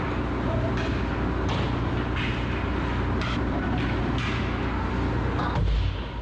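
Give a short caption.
Ice hockey being played on an indoor rink: skates scraping the ice and sticks and puck clacking.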